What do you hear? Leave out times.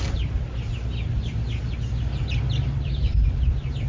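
Young chickens peeping: many short, high, falling cheeps, over a steady low rumble.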